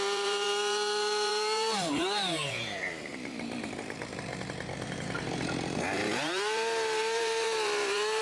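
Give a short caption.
A small petrol engine running at high revs.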